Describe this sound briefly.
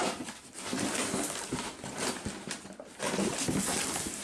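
Plastic wrapping and a cardboard box rustling and crinkling as the box is handled and opened, in irregular bursts.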